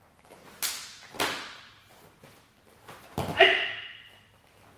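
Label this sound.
martial arts uniform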